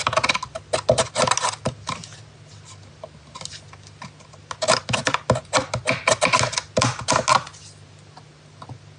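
Cardstock paper box being handled and pressed down by hand on a craft mat: quick clicks, taps and paper rustles for about two and a half seconds, a pause, then another burst of them about four and a half seconds in.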